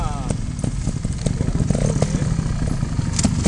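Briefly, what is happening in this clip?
Trials motorcycle engine running at low revs and being blipped up and down as the rider works it over logs.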